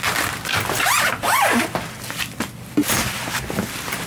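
Zipper on a cajon's carrying case being pulled open in a few quick rasping strokes, followed by handling of the case and a soft bump about three seconds in.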